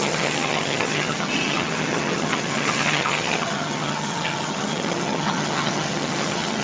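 Steady street din of passing traffic with a low engine hum, and a few faint knocks from dough being handled on a wooden board.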